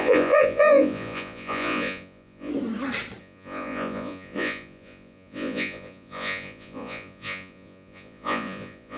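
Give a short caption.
Two dogs, an Icelandic Sheepdog and a bichon-poodle mix, play-growling in rapid short bursts as they wrestle.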